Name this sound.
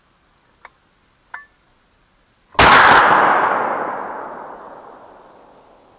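gunshot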